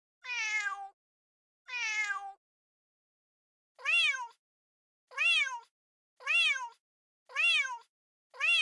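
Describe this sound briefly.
Recorded domestic cat meows played from a cat-sounds app.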